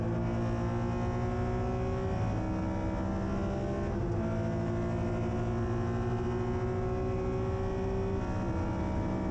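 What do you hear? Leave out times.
Air-cooled flat-six engine of a classic Porsche 911 RSR race car under hard acceleration, heard from inside the cockpit.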